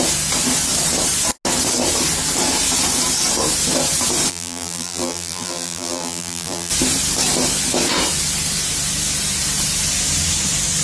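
Chopped onions with curry leaves and dried red chillies sizzling steadily in oil in a metal kadai, while a perforated metal spatula stirs and scrapes against the pan in quick repeated strokes. The stirring stops about eight seconds in, leaving only the sizzle.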